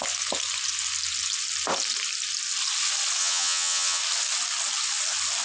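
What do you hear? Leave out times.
Chopped onions sizzling in hot ghee in a wok while being stirred with a wooden spatula.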